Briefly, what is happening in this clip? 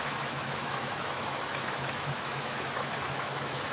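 Small rocky stream flowing steadily, a constant rush of water.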